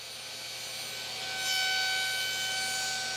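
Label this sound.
table saw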